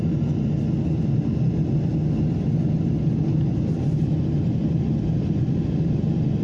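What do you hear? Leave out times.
Jet airliner cabin noise in flight, heard inside the cabin: a loud, steady low rumble of the underwing turbofan engines and airflow that holds even throughout.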